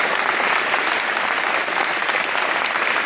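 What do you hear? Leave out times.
Audience applauding.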